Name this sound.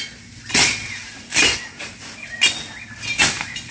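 blade cutting brush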